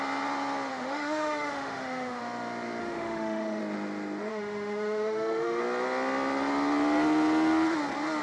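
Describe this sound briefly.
Yamaha FZ600's air-cooled inline-four engine under race use, heard from an onboard camera: revs falling on braking into corners and rising again on the way out.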